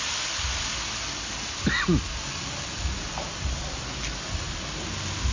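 Minced pork with garlic and chili sizzling steadily in a wok over a gas burner, left unstirred. A brief rising chirp about two seconds in.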